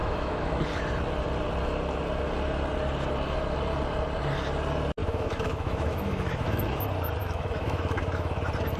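Motorcycle engine running at low road speed. Its note falls a little after halfway as the bike slows, then settles into an even, low pulsing beat. The sound drops out for an instant just past the middle.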